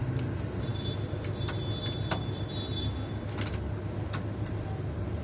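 National G33 four-head VCR's tape mechanism clicking as it stops playback and goes into rewind: scattered sharp mechanical clicks over a steady low hum, with a thin high whine for a couple of seconds in the middle.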